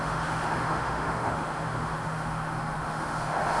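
Steady low background hum with a faint even hiss, no distinct events.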